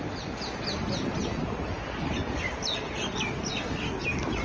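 Small birds chirping: a quick run of short, high, downward-sliding chirps, several a second, over a low steady rumble.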